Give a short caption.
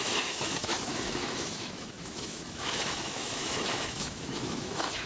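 Loud wind noise on the microphone, a dense rushing that swells and dips without pause.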